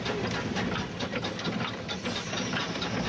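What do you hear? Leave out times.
1911 Stanley Steamer steam car under way: a steady steam hiss with a dense, irregular patter of mechanical clicks and rattles as it drives along.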